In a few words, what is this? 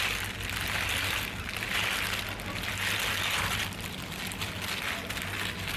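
plastic gloves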